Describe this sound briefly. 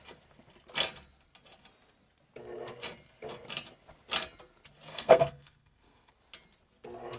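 Power drain auger run in short bursts: the motor spins the drum while the steel snake cable clicks, rattles and rubs as it is worked against a clog in the drain line. The loudest sounds are sharp, irregular cable knocks.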